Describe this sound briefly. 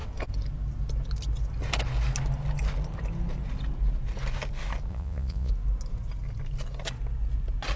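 Close-miked chewing and biting of fried rice and chicken, with a plastic fork scraping and tapping in a styrofoam takeout container: many short clicks and crunches over a steady low rumble.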